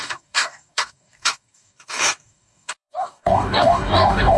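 A knife blade being sharpened in short scraping strokes, roughly two a second with uneven gaps. About three and a half seconds in, it cuts abruptly to a loud wailing siren that rises and falls about twice a second.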